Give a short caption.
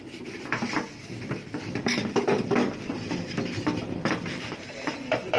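A wad of cotton rubbed back and forth over a stainless steel tray to polish it, in irregular scrubbing strokes, with now and then a light metallic clatter of the tray.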